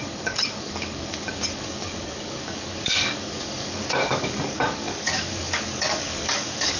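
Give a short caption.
Metal spatula scraping and knocking against a stainless steel kadhai as chopped onions and green chillies sauté in butter with a light sizzle. A few small clicks come first.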